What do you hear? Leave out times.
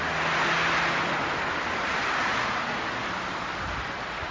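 Engine and road noise of a moving Alfa Romeo 75 1.6 carburettor saloon, heard from the car, swelling and easing several times as it goes.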